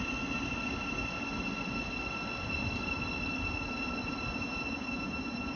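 Electric multiple-unit passenger train braking to a stop, its brakes giving a steady high-pitched squeal over a low rumble from the wheels.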